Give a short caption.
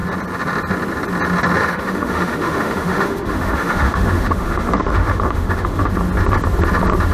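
Small steel family roller coaster train running along its track: the wheels rumble and rattle over the rails, with wind on the microphone.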